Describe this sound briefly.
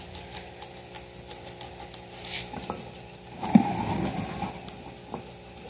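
A guinea pig chewing curly endive: quick, irregular crunching clicks.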